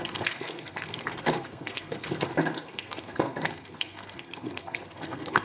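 Thick carrot, rice and milk pudding (gajrela) bubbling at a hard boil in a karahi, being stirred with a spatula: irregular wet pops and clicks over a low bubbling hiss.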